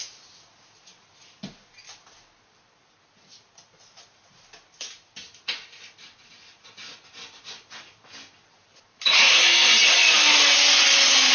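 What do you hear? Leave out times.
Light knocks, rubs and clicks of handling and measuring.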